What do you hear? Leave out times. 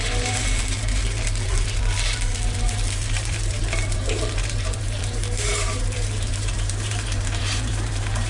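Patisapta crepe batter sizzling gently in a nonstick pan.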